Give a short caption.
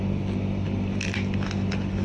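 Crisp papad cracking in a few short, sharp snaps as pieces are broken off by hand.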